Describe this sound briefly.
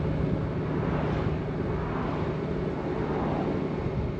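Honda Gold Wing's flat-six engine running steadily at a moderate cruise, heard from the rider's seat as a constant drone mixed with wind and tyre noise. There are a few brief swells of noise, and the engine pitch shifts slightly now and then.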